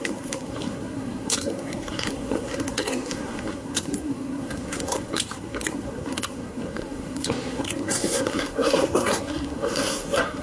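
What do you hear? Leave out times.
Close-miked eating by hand: wet chewing and biting of fried prawns and curry, with many sharp mouth clicks and smacks.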